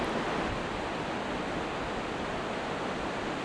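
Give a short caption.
Surf breaking on a sandy beach.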